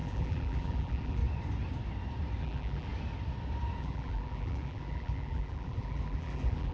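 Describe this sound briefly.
Seibu 30000 series electric train running at speed, heard from the front of the train: a steady low rumble of wheels on rail with a thin, steady whine over it.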